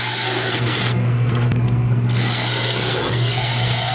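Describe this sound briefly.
Jet wood lathe running with a steady motor hum while a carbide turning tool cuts the spinning wood blank, a rough scraping noise that drops out briefly a few times as the tool comes off the wood.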